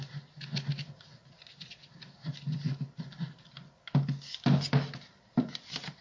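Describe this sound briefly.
Handling noise from a Makita cordless impact driver being reassembled: irregular clicks, taps and scrapes of its plastic housing and parts, with a few sharper knocks.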